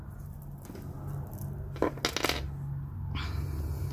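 Hands handling a beaded cord necklace: soft rustling of the cord with a few sharp clicks of stone beads and metal links about two seconds in, over a low steady hum.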